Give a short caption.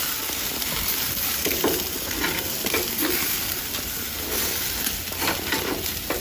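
Chicken wings on metal skewers sizzling over hot charcoal, a steady hiss with scattered crackles and sharp pops, and now and then a click as the skewers are handled.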